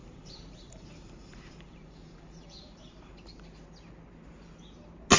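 A single shot from a Cometa 400 air rifle in 5.5 mm (.22) calibre near the end: one sharp crack that dies away quickly. Before it, faint bird chirps over a quiet background.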